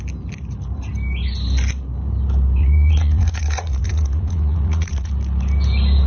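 Crinkly foil lining and a small plastic bag rustling and crackling as fingers dig a toy out of a snack cup, in short irregular crackles. A steady low rumble runs underneath.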